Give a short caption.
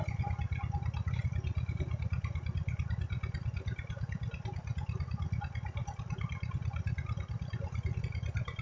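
Steady low rumble of wind buffeting the phone's microphone, with faint scattered water sounds from a man diving in a muddy pond.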